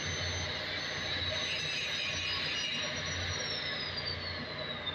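Electric arc welding on a cracked main-engine exhaust valve housing: a steady, dense crackling hiss over a low throbbing hum, with a faint high tone sliding slowly down in pitch in the second half.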